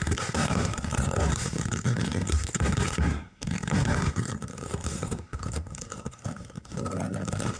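Sharp CBOX ASP1001 active speaker putting out a faulty, thunder-like noise: an irregular crackling rumble that surges and fades and cuts out briefly about three seconds in. It is an amplifier fault noise that comes and goes and does not follow the volume control.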